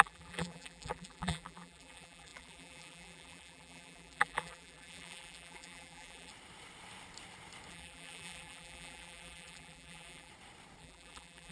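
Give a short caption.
Hobie Cat catamaran under sail through choppy water.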